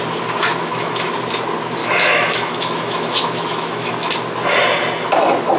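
Small copper pipe fittings being handled and brushed with flux paste: light clicks and short rubbing scrapes, then a cluster of louder metal knocks and clinks near the end as the fittings are pushed onto the copper pipes. A faint steady hum runs underneath.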